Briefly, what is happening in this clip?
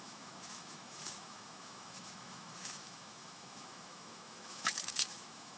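A dog pawing and nosing in short grass: faint scuffs and rustles.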